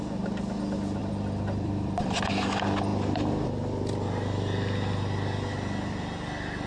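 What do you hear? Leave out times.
Handheld electric heat gun running with a steady hum, used to soften vinyl decals so they can be peeled off.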